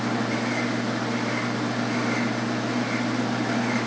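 Metal lathe running steadily under slow power feed, its cutoff tool cutting easily into an off-centre bronze 932 workpiece, so the cut runs only partway around each turn.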